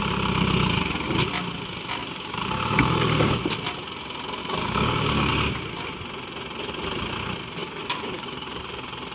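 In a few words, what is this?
dump truck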